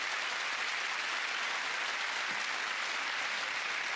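Studio audience applauding steadily, a dense mass of clapping.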